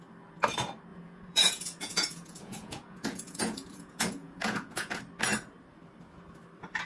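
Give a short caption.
Dishes, glasses and cutlery clinking and knocking against each other and the dishwasher racks as a dishwasher is unloaded by hand, in irregular clatters throughout.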